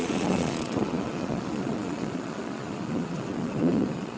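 Bicycles rolling on asphalt: a steady rumble of tyres and wind on the microphone, with the fine ratchet ticking of a coasting freewheel hub.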